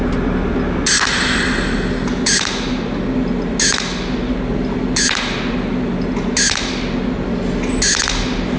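Cold welding machine firing its arc in six short pulses, about one every second and a half, each pulse a brief hissing zap that lays one weld spot. A steady low hum runs underneath.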